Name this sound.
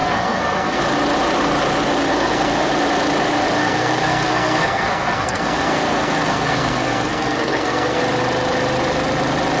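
go-kart engine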